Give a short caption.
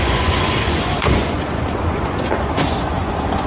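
A car's engine running steadily, with birds chirping faintly and a few sharp knocks.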